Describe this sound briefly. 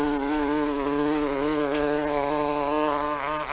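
Bumblebee buzzing.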